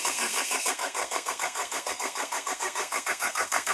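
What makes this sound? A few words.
diesel engine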